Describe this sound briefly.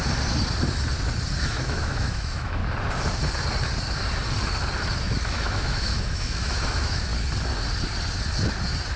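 Wind buffeting the microphone of a camera carried on a fast mountain-bike descent: a steady low rumble with an even rush of riding noise over it.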